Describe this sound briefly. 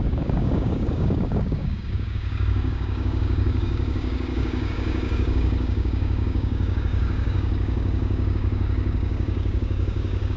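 A motorcycle being ridden on a wet road, heard from a camera on the bike: a steady engine drone under wind and tyre noise.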